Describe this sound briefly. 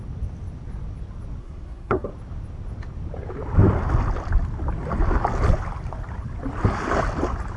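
Kayak paddle strokes in the water.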